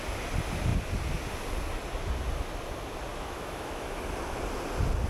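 Water rushing steadily over a low dam spillway, with wind buffeting the microphone in low gusts about half a second in and again near the end.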